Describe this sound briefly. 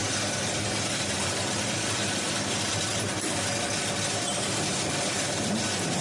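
Machine tool running and cutting into the steel of an excavator breaker chisel: a steady cutting noise over a machine hum. A few sharp metallic clinks break through.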